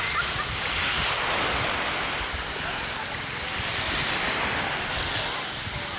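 Small waves washing onto a sandy beach, the rush of surf rising and falling twice, with wind buffeting the microphone.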